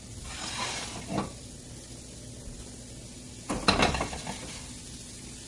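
Hot oil sizzling in a stainless steel frying pan on a gas stove, then, about three and a half seconds in, a clatter of metal knocks and scrapes as the pan is shifted on the burner grate.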